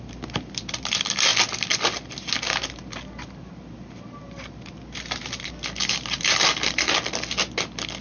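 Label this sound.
packaging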